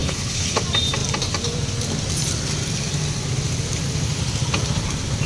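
Steady low street rumble, with a few light clicks and taps as a street-food vendor handles food and steel pots.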